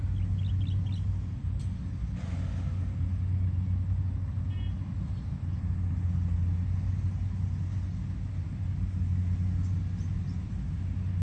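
Steady low engine drone, unchanging, with a few faint high chirps about a second in.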